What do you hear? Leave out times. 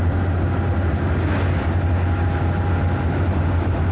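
Steady running noise of a moving train heard from the driver's cab: a deep, even rumble with no breaks.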